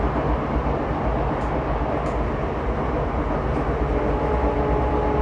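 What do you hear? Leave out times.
Indian Railways ICF passenger coach running along the track: a steady rumble of wheels and coach body.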